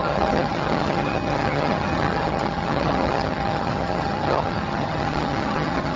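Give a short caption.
Steady industrial machinery noise at an iron-pellet rotary kiln's discharge end: a dense, continuous rumble with a steady hum running through it, along with the hot pellets pouring down into the cooler.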